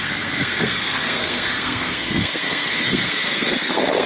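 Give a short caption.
Heavy diesel construction machinery running with a steady low rumble.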